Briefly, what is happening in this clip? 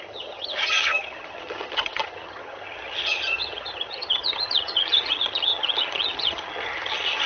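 Backyard birds calling: rapid runs of short, high chirping notes, broken by a couple of harsher squeaky bursts.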